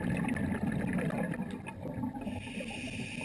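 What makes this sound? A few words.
scuba regulator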